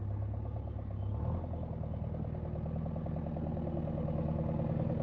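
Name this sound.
backhoe loader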